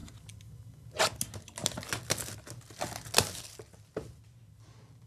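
Clear plastic shrink wrap being torn and crinkled off a 2023 Panini Elite Extra Edition Baseball hobby box: a run of crackling rips lasting about two and a half seconds, with one last crinkle shortly after. A single light knock comes just before, as the box is handled.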